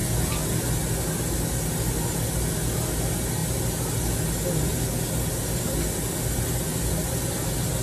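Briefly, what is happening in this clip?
Kitchen tap left running, a steady rushing hiss of water.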